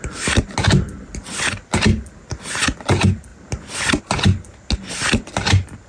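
Trading cards sliding against one another as a hand thumbs through a small stack, a series of short swishes and flicks about twice a second.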